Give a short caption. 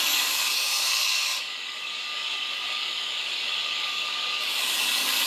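A 2x72 belt grinder runs steadily while a steel knife tang is pressed against the belt to grind a slight taper.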